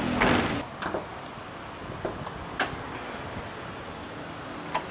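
A car boot lid is slammed shut with one sharp knock about half a second in. A few faint clicks and knocks follow.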